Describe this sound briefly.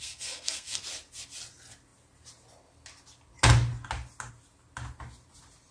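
A paper towel rubbing across the netbook's plastic case in quick strokes.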